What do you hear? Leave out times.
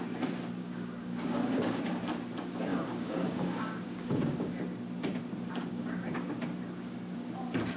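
A tall wooden bookshelf is being shifted and tilted through a doorway: irregular bumps and scrapes of the wood against the door frame and floor.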